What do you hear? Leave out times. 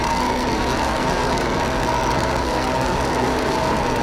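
Armstrong MT500 military motorcycle's single-cylinder four-stroke engine running steadily and loudly at road speed.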